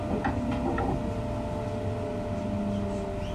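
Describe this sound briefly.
Running sound of a 201 series electric train, chopper-controlled, heard from inside the car: a low rumble with steady hums and a whining tone that slides slowly down in pitch.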